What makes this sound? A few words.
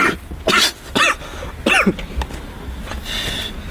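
cough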